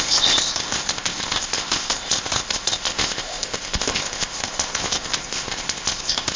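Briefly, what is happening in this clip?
Sticks jabbing and scraping through dry leaves, brush and dirt.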